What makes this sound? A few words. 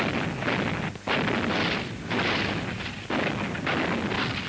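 artillery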